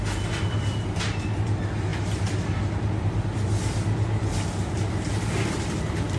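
Steady low hum of shop ambience, typical of refrigerated display cabinets and ventilation, with scattered faint clicks and rustles.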